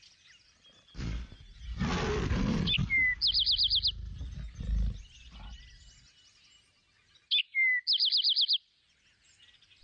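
A bear growling about half a second in, with birds chirping: two quick trills of six or seven high notes, each led by a short whistled call.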